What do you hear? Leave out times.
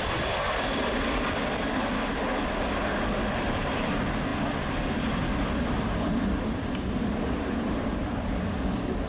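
Four jet engines of a Boeing 747-400 freighter at take-off power during its take-off roll and climb-out.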